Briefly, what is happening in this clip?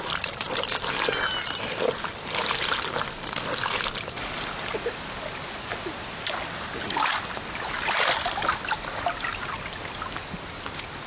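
Water trickling and splashing in irregular bursts.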